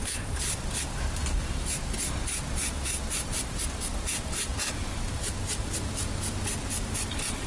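A flat paintbrush dry-brushing paint lightly over raised hot-glue texture, its bristles scratching in quick repeated strokes, about four a second.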